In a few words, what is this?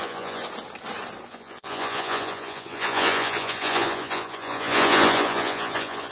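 rustling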